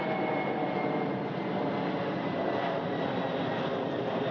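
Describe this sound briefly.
Four GE CF6-80C2B1F turbofans of a Boeing 747-400 freighter at climb power just after takeoff, passing overhead.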